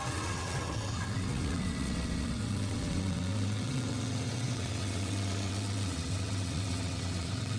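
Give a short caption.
A BMW engine that has stood unused for about eight years being started again.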